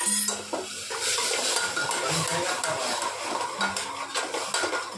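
A metal spoon stirring and scraping in a black pot of frying onion-garlic masala, with many quick clinks against the pot over a sizzle.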